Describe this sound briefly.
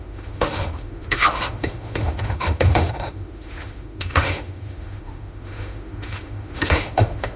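A utensil stirring thick, creamy bow-tie pasta in a stainless steel pot.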